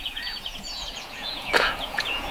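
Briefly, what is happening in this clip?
Several songbirds chirping and singing in a steady spring chorus.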